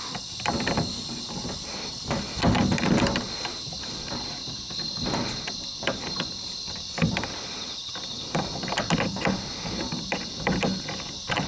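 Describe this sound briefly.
Steady high-pitched chorus of insects, with irregular knocks, scuffs and rustles throughout.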